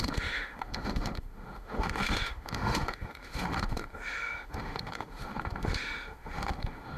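Knocks, scrapes and rustles from a body-worn camera as its wearer swings hand over hand along wet metal monkey bars, coming in uneven bursts about once a second.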